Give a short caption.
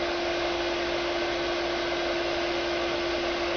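Handheld iTeraCare terahertz blower running steadily on its first, warm setting: a hair-dryer-like rush of air from its small fan with a constant humming tone on top.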